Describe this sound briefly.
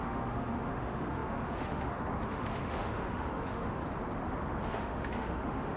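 Steady low rumble and rushing of a river boat under way on open water, with water and wind noise and a few faint clicks.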